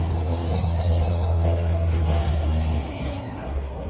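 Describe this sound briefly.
Zoomlion crawler bulldozer working gravel: a steady low diesel engine drone, with the steel tracks squealing high above it on and off.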